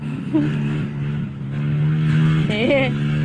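A steady, level-pitched engine drone runs loudly, then cuts off abruptly just before the end, with brief bits of voice over it.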